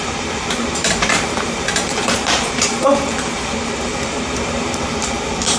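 Luncheon meat slices frying in hot oil in a nonstick pan, a steady low sizzle, with sharp clicks of metal tongs against the pan and plate several times between about one and three seconds in and once more near the end.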